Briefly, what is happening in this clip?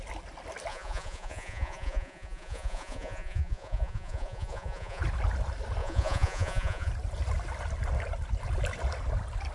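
Small waves lapping and trickling at the sandy edge of Lake Superior, an irregular soft splashing.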